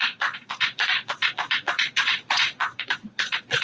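A homemade deck of reading cards being shuffled by hand: a quick run of short card strokes, about five or six a second.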